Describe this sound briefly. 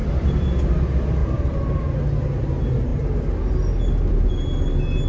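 Double-decker bus running, heard from inside the upper deck.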